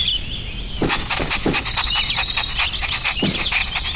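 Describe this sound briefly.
Outdoor garden ambience of birds chirping and twittering.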